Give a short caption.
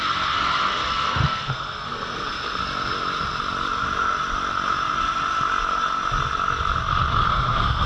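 Aircraft engine running steadily, a drone with a high, even whine. It grows louder.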